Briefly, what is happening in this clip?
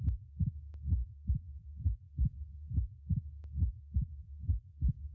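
Stethoscope recording of heart sounds at the cardiac apex in mitral stenosis.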